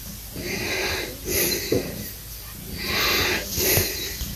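Slow, steady breathing close to a phone's microphone: soft hissing in-and-out breaths about once a second. A few soft knocks near the end.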